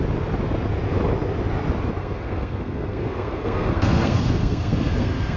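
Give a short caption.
Jet airliner engines on an airport's runways and taxiways, heard as a loud steady rumble.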